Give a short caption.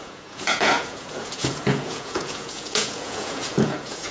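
Painting supplies being handled and set down on a desk: a string of sharp clacks and knocks of hard objects, including a wooden tabletop easel.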